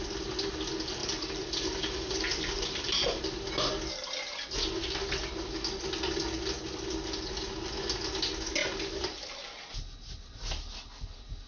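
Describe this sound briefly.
Kitchen tap running into a stainless-steel sink as the juicer's plastic funnel and metal parts are rinsed under it.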